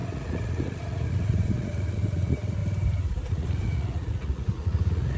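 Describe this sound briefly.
Motorcycle engine running steadily at low speed.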